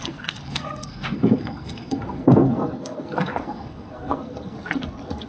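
Water splashing and dripping with scattered small clicks, and one louder knock about two seconds in.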